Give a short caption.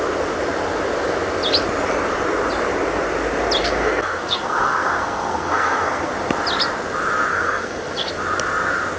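Outdoor bird calls.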